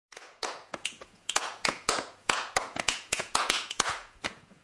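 Two people clapping their hands in an uneven pattern, about fifteen sharp claps mixed with softer, duller slaps, starting about a third of a second in and stopping shortly before the end.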